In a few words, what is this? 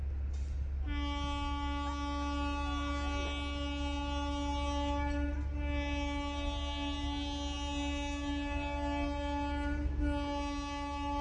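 train horn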